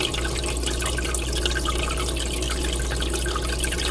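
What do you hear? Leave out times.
Aquarium water trickling and splashing steadily, with a low steady hum underneath.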